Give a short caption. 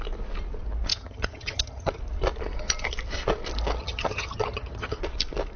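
Close-miked slurping and chewing of thin sauced noodles.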